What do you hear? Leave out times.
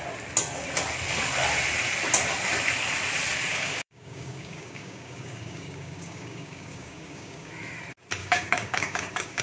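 Chicken pieces in masala sizzling in a steel kadai while a metal spatula scrapes and clicks against the pan in quick strokes. The sound breaks off abruptly several times between short segments.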